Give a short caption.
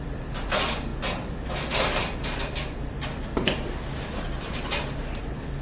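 Metal storage cabinet door and its latch rod being handled.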